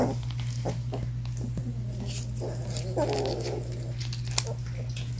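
Young Doberman puppy's small vocal sounds: a short whimper falling in pitch just after the start, then a rough grunt about two seconds in, with faint soft clicks, over a steady low hum.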